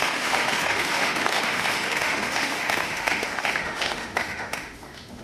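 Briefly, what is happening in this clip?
Audience applauding, many hands clapping together.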